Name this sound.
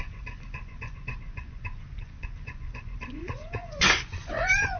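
kitten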